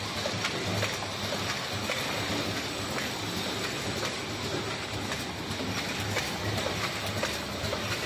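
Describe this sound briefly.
Vertical automatic bottle cartoning machine running: a steady mechanical clatter with regular sharp clicks as it feeds, forms and fills cartons.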